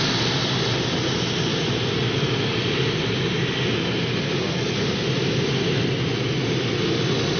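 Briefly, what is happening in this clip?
Gas turbine engine of a modified pulling tractor running steadily: a high thin whine over a loud rushing exhaust.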